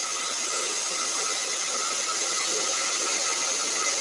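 Steady machine noise, a strong hiss with faint steady whining tones, from the hydraulic and ground-power equipment running an airliner's landing gear swing test as the main gear swings down on jacks.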